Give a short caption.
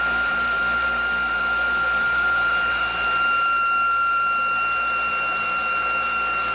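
Electric-motor-driven ReGenX generator rig running with a steady high whine over a low hum.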